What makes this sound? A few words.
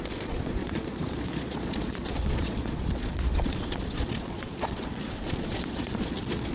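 footsteps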